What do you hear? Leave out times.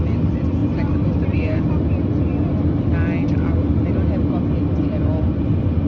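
Steady, loud airliner cabin noise: the low, even sound of the jet engines and air rushing past the fuselage, with passengers' voices faintly in the background.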